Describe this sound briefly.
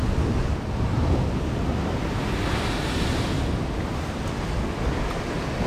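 Sea surf washing and breaking against rocks, a dense steady rumble with wind on the microphone.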